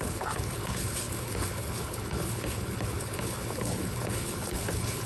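Fried rice sizzling in a hot pan while it is stirred, a steady hiss broken by irregular light clicks and scrapes of the utensil against the pan.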